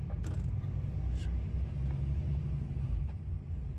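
Lorry engine heard from inside the cab, a steady low rumble as the truck pulls out of a narrow street, with a few light knocks and rattles from the cab.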